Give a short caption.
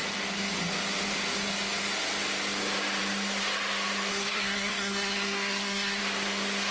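Sawmill machinery of a tandem band saw line with a hydraulic carriage, running steadily: an even hum with a strong low tone and a fainter one above it, over a hiss of machine noise, with a few short clattering disturbances.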